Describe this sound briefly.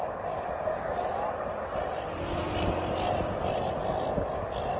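Small motorcycle engines running at speed, their pitch wavering up and down as a rider holds a wheelie among other motorcycles on the road.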